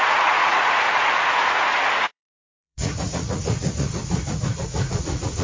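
A steady rushing noise for about three seconds, then a brief dead-silent gap, then the low rumble of a car's engine and road noise heard from inside the cabin.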